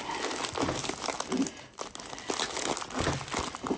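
Diamond painting canvas and its protective cover sheet crinkling and crackling unevenly as they are rolled up tightly by hand, with a short lull about two seconds in.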